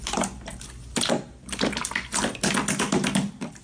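Slime being squeezed and pressed by hand, giving a run of sticky clicks and crackling pops, densest around three seconds in.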